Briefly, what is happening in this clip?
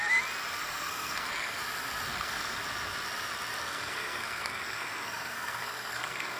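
Ryobi CS1800 18-volt cordless chainsaw running with a steady high motor whine.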